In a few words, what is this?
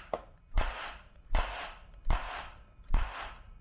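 bullet puller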